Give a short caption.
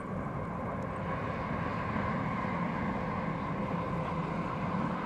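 Two Siemens Vectron class 193 electric locomotives running light across a viaduct.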